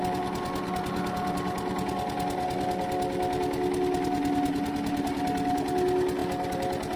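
Single-cylinder diesel engine of an irrigation pump set running steadily with a fast, even chugging.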